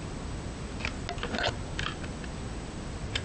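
Scattered sharp clicks and ticks of a screwdriver and small screws working against an Asus Eee PC netbook's plastic case, most of them bunched between about one and one and a half seconds in, with two more near the end.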